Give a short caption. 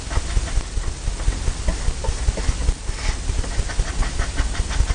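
Paintbrush tapping on a stretched canvas.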